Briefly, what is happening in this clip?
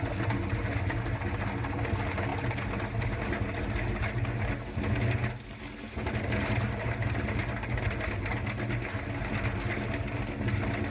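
Sewage rushing through the sewer pipe into the boundary shaft as the blockage clears, over a steady machine hum.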